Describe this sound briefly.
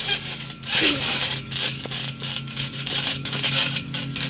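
Wrestlers moving and landing on a trampoline: irregular thuds, scrapes and creaks from the mat and springs, over a steady low hum.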